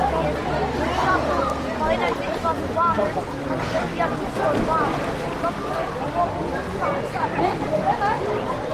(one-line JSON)
{"title": "Open Air Bath, Neviges - open Air Bath, Neviges", "date": "2009-07-27 18:20:00", "description": "Saturday evening at the open air bath, Neviges", "latitude": "51.30", "longitude": "7.09", "altitude": "180", "timezone": "Europe/Berlin"}